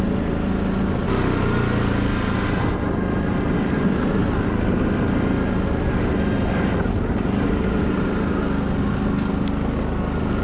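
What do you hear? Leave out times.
Quad bike (ATV) engine running steadily while riding.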